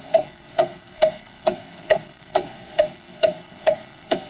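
Wind-up mechanical kitchen timer ticking as it counts down, a steady, even tick a little over twice a second.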